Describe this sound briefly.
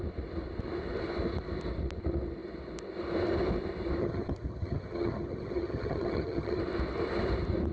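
Steady scraping hiss of being towed over snow behind a pair of running dogs, with wind buffeting the microphone. A few sharp clicks are scattered irregularly through it.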